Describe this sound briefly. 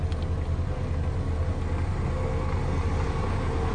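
LiuGong single-drum padfoot roller compactor running over loose soil and rock.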